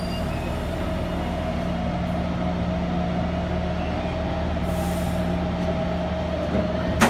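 Taipei Metro electric train standing at the platform, its onboard equipment humming steadily. There is a short high hiss about four and a half seconds in, and two sharp clicks about a second apart near the end.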